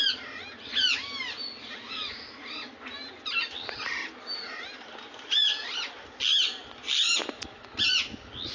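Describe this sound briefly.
Indian ringneck parakeet calling in its natural voice.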